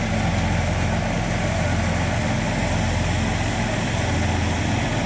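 Ghazi tractor's diesel engine running steadily, a loud, even low hum.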